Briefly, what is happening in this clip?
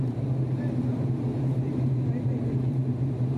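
The Pratt & Whitney PW127 turboprop engines of an ATR 42-600 running at taxi power, heard inside the cabin as a steady, low propeller drone.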